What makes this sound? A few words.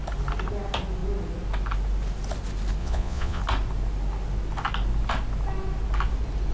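computer keyboard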